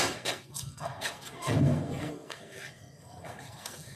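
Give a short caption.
A sheet of notebook paper rustling and crackling as it is folded and creased flat by hand on a concrete floor.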